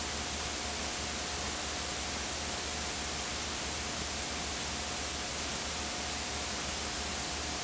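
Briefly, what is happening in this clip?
Steady hiss of videotape playback noise from a blank stretch of tape, with a low hum underneath and a faint steady whine.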